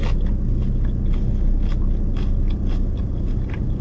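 A person chewing food with the mouth close to the microphone: a run of small irregular crunches and mouth clicks, over a low steady hum.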